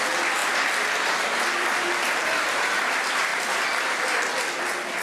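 Audience applauding steadily, with a few voices heard faintly through the clapping.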